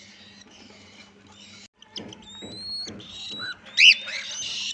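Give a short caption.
Newly hatched cockatiel chicks begging as the male cockatiel feeds them: high, rapidly repeated raspy chirps in bursts.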